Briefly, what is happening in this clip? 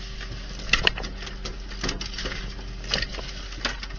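Irregular knocks and thuds on a fishing boat's deck, some sharp and loud, over a steady low machine hum.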